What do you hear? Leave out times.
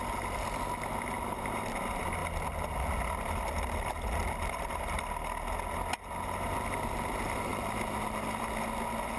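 Racing go-kart engine running hard, heard close up from the kart itself.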